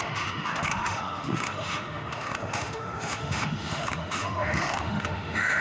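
Small scissors cutting paper: a few faint, soft snips. A bird calls in the background, loudest once near the end.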